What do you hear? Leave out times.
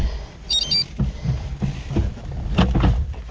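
Wind rumbling over a bike-mounted action camera, with repeated knocks and rattles from the gravel bike jolting over rough dirt, and two short high chirps.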